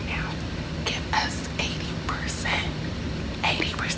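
A woman whispering a few short, breathy words, soft against her normal talking voice, over a faint steady low hum.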